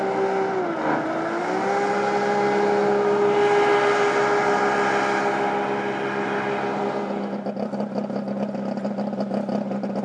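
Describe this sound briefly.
Hovercraft engine and lift fan running.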